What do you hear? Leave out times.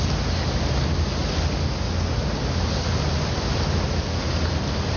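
Wind buffeting the microphone and water rushing along the hull of a motor yacht under way, over a steady low rumble.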